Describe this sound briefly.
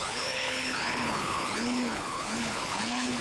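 RC EPP biplane's motor and propeller running at high power.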